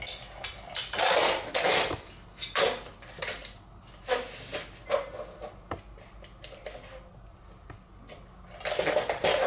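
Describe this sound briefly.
A hard plastic cat toy clattering, knocking and scraping on a hard floor as a cat bats, drags and bites it, in irregular clusters of knocks with short pauses between.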